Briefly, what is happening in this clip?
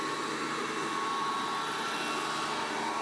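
JetCat microturbine powering a large radio-controlled CH-53 Super Stallion helicopter model in a low hover, running steadily with a high whine over a broad rushing noise.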